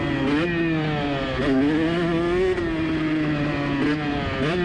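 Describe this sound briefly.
A 150 cc two-stroke motocross bike engine (KTM 150 SX) under hard riding, its pitch climbing and falling over and over as it accelerates, shifts and rolls off.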